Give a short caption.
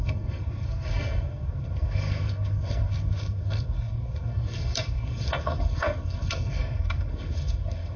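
Scattered small clicks and taps of gloved hands working a coolant hose onto the fitting of a replacement air valve.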